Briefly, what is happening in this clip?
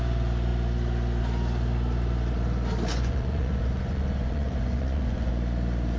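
Bobcat CT2025 compact tractor's diesel engine running steadily under load as it pulls a rear box blade through dirt.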